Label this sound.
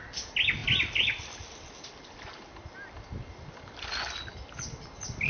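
nightingale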